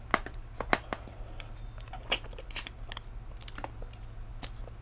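Metal spoon and fork clicking and scraping irregularly on a ceramic plate as cooked fish is picked apart and its bones removed, with a steady low hum underneath.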